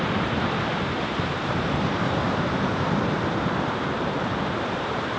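Sea surf breaking and washing up a beach: a steady rush of waves, with wind.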